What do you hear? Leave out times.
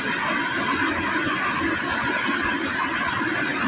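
Steady hissing background noise with no distinct event.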